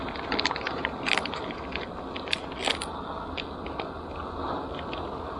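Paper coffee bag crinkling as it is handled and folded closed by hand: a string of short sharp crackles, thickest in the first half and sparser toward the end.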